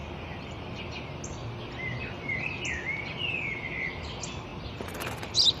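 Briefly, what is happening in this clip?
Birds chirping over a steady hiss of outdoor background noise.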